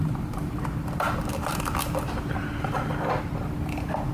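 Small plastic action-figure parts being handled and pressed into place by hand: a scatter of light sharp clicks and rubbing, the loudest click about a second in, over a faint steady hum.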